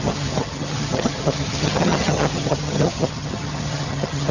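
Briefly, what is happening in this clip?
Motorboat engine running at low speed with a steady low hum, under wind buffeting the microphone and water sloshing by the hull.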